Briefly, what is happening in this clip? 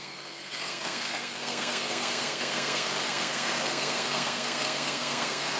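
Sea salt colour sorting machine running.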